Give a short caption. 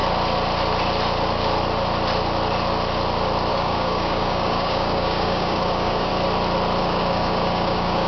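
Bulk-bag filling equipment running steadily as sawdust is fed into the bag: an even machine hum with several held tones over a constant hiss.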